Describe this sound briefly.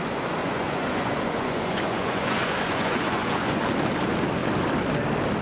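Ocean surf washing onto the beach, with wind buffeting the microphone.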